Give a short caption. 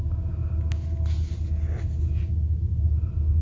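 Union Pacific freight train passing: a steady low rumble of wheels on rail.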